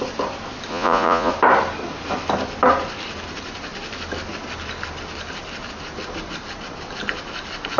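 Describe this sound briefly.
Bamboo matcha whisk (chasen) whisking matcha in a ceramic cup: a fast, steady scratchy swishing.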